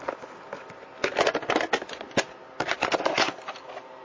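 Plastic VHS rental case being handled, giving quick clusters of clicks and crackles in three bursts that stop about three and a half seconds in.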